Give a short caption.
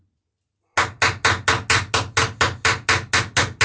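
Hammer peening rivets over on the overlapping planks of a wooden dory, forming the rivet heads to clench the laps.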